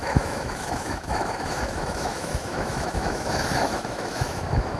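Chalkboard duster scrubbing back and forth across a chalkboard, a rough, noisy wiping with a few short knocks.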